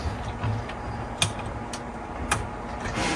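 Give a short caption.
Scattered small clicks and taps of hands working inside a cassette deck, fitting its cable connectors back into place.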